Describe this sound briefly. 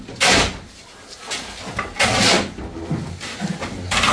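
Hand work on a stone or tile floor being laid.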